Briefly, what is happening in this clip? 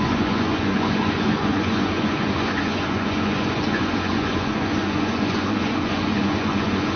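Sugar syrup boiling in a pan, a steady soft bubbling; the syrup is at the boil and ready for the paneer patties to be cooked in it.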